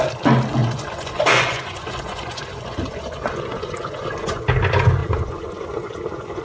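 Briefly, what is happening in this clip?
Shrimp simmering in butter sauce in a pan, the sauce bubbling steadily, with a couple of sharp knocks.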